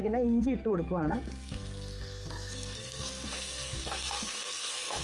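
Crushed ginger-garlic paste sizzling in hot ghee with whole spices in a steel pressure cooker, stirred with a wooden spatula; the sizzle starts about one and a half seconds in and grows steadily louder.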